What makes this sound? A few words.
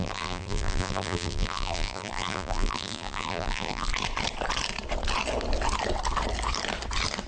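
dog chewing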